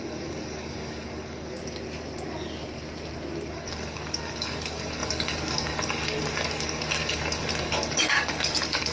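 Cornflour-coated paneer cubes sizzling as they fry in hot oil in a steel kadhai, the crackle growing busier from about halfway. Near the end a slotted steel spoon stirs them, adding sharper scrapes and clicks.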